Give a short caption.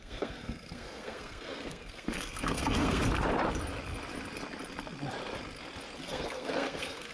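Specialized Turbo Levo e-mountain bike descending a rocky trail: tyres rolling and crunching over rock and dirt, with the frame and chain rattling and clacking over bumps.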